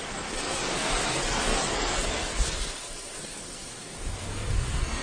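Ocean surf washing onto a beach: a steady rushing noise that swells and eases, with low rumbling surges.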